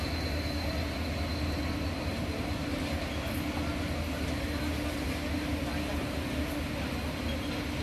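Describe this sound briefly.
Train running with a steady low rumble.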